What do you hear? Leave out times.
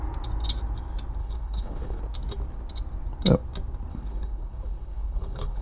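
Small screws being turned in by hand against a steel hard-drive caddy: scattered light metallic clicks and ticks.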